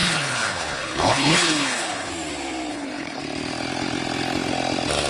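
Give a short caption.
Husqvarna 450 II two-stroke chainsaw cutting into a log, its engine pitch wavering up and down as the chain bites under load.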